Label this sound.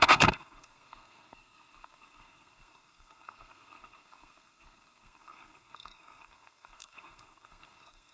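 fishing reel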